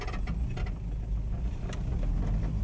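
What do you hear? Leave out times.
Cabin sound of a Toyota Land Cruiser KZJ78's 3.0-litre 1KZ-TE turbo diesel running at low speed over a rough dirt track, the engine note rising and falling. Scattered knocks and rattles from the body and suspension.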